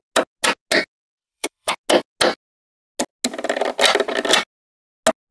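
Small magnetic balls clicking as strips of them snap together: a run of sharp clicks, several in quick succession, with a rattling, clattering stretch a little past the middle as the balls shift against one another.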